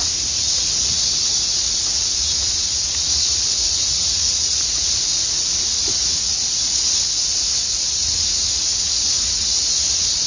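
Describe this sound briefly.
Cicadas buzzing in a steady, dense chorus, a continuous high-pitched shrill that never lets up, with a low rumble underneath.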